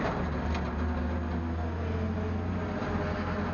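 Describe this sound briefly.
Car engine running steadily at low speed, heard from inside the cabin of a ChumpCar endurance race car, its pitch shifting a few times.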